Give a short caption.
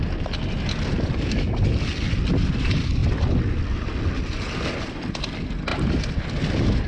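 Downhill mountain bike rolling fast over a dirt trail, with wind rumbling on the camera's microphone. Frequent clicks, knocks and rattles come from the bike over bumps and roots.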